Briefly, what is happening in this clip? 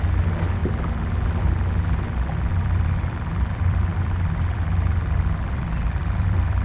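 A steady low hum, like a distant motor, with several sharp knocks.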